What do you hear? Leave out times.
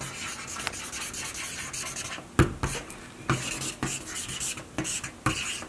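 A marker writing on a sheet of paper on a hard counter: steady scratchy rubbing, broken by sharper strokes as the letters are drawn.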